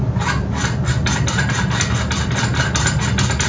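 A threaded metal spacer being screwed on by hand onto the camera and filter-wheel assembly: a quick, even run of short scraping ticks, about four or five a second, as the threads turn.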